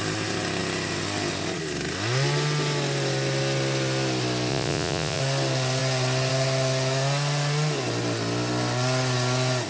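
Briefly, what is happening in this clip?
Chainsaw cutting through wood.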